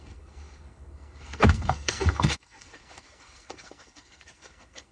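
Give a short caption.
A young Malinois-type dog panting rapidly and steadily.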